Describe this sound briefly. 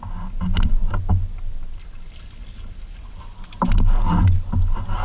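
Irregular knocks and low thumps on a Hells Bay flats skiff.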